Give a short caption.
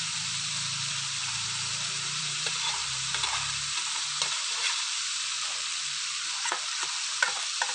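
Oncom and chilli sauce sizzling steadily in a metal wok, with metal utensils scraping and knocking against the pan as the mixture is stirred.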